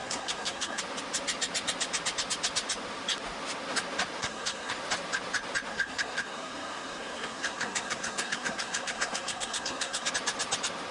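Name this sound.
hammer and anvil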